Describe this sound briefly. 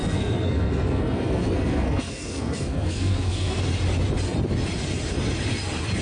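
Double-stack container cars rolling past on a curve: a steady rumble of steel wheels on rail, with high-pitched wheel squeal that comes and goes several times.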